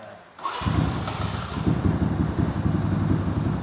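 Yamaha Exciter 4-speed motorcycle's fuel-injected single-cylinder four-stroke engine starting, catching abruptly less than a second in. It then idles with an even, fast pulse.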